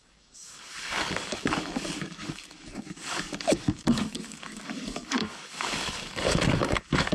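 Irregular rustling with scattered clicks and knocks, the handling noise of an angler moving a fishing rod and shifting in a kayak close to the microphone. It starts about half a second in, and the loudest knocks fall around the middle.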